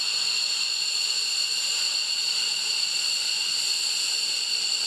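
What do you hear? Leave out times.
The twin turbofan engines of an F-15DJ Eagle run at low power on the ground, giving a loud, steady whine of several high tones over a hiss.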